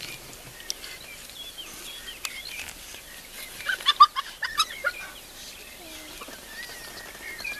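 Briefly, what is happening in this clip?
Spotted hyenas calling.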